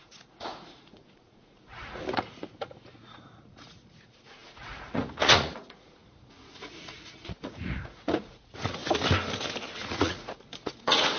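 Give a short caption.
Close handling noises: rustles and a few knocks as a sticker is handled and pressed on with a plastic squeegee card.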